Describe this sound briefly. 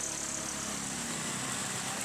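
Motor scooter engines running at idle close by, their pitch drifting a little, over a steady hiss of heavy rain.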